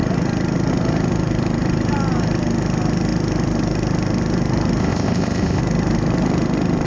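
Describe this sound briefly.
Mini bike's small engine running steadily under way, its pitch and loudness holding even throughout.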